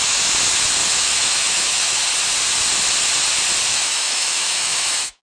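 Steady, high hiss of a spray nozzle blasting a fine mist, cutting off sharply near the end.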